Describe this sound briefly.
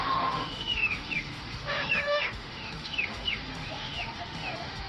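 Backyard poultry calling: clucking and crowing.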